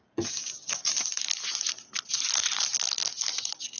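A plastic trading-card pack wrapper crinkling and tearing as it is handled and opened: a run of crisp crackles with short pauses.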